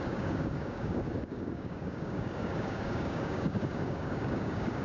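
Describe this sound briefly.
Jet airliners taxiing, among them an Embraer E190AR: steady turbofan engine noise, an even rumble and hiss that hardly changes.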